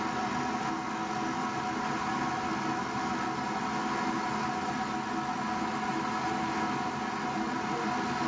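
Laser cutter running with its fume extraction system on: a steady mechanical hum with several constant tones that doesn't change.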